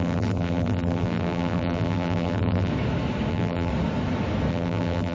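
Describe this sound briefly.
Steady drone inside a heavy vehicle's cab at highway speed: engine rumble with tyre noise from a wet road surface.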